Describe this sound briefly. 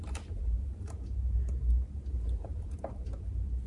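Nylon zip ties being pulled tight through a plastic inner fender, their ratchet teeth clicking in quick irregular runs, with plastic handling knocks and rattles.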